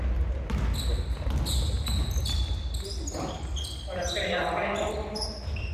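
Basketball bouncing on a hardwood gym floor during play, with sneakers squeaking in short high-pitched chirps. Players' voices come in and out in the echoing hall, strongest past the middle.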